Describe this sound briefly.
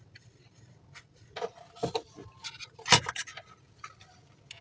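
Handling noise: scattered light clicks and knocks as a craft-stick assembly with a small DC motor is moved and set down on a cardboard work surface.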